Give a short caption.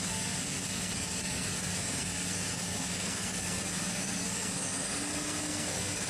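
C.R. Onsrud Panel Pro CNC router starting up: a lower machine hum with steady tones.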